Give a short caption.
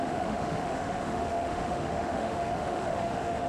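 Inside a moving BART train car: steady running noise of the train on the rails.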